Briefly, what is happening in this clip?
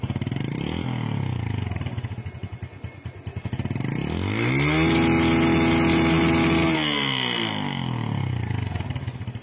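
Bajaj Discover 135's 134 cc single-cylinder, air-cooled four-stroke engine heard at the exhaust, idling and revved over and over.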